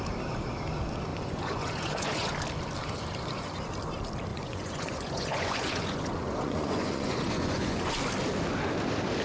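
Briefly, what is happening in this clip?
Small, flat surf washing in around the shallows, with wind on the microphone.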